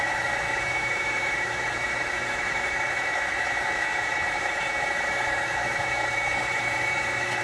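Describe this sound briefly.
Surface grinder running with the phase converter that powers it, a steady whine.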